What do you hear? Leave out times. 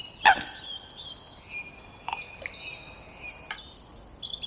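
Songbirds singing and chirping in quick, varied phrases, with a few sharp knocks close by.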